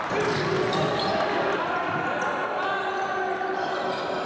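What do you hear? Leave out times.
Live futsal play in a large indoor sports hall: players' voices shouting and calling over each other, with the ball thudding on the wooden floor as it is kicked and passed, all with hall echo.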